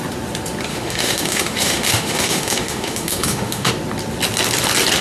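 Plastic bag of mini marshmallows crinkling as it is handled and opened by hand: a faint scatter of crackles and small clicks.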